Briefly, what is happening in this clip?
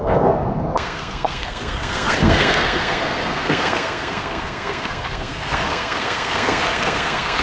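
Small waves washing and breaking in shallow water.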